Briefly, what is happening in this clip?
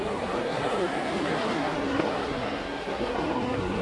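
Sea surf breaking and washing over shore rocks, with wind buffeting the microphone as a low rumble.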